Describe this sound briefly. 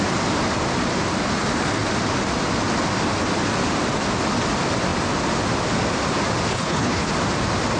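Loud, steady rush of white water in a river rapid.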